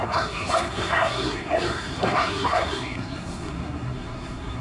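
Native pig squealing in short, repeated cries, two or three a second, stopping about three seconds in, as a rope that has been cutting into its body is being removed.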